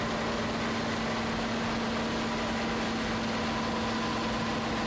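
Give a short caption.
Bizon Super Z056 combine harvester threshing rapeseed: its SW-680 diesel engine and the threshing and header drives running steadily under load.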